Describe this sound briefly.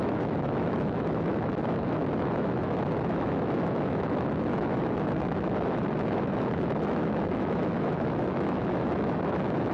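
Steady in-flight noise of a Mooney M20C light aircraft: wind rushing over the camera's microphone mixed with the drone of the engine and propeller, loud and unchanging.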